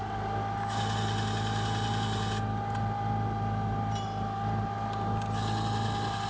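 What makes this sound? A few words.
grease gun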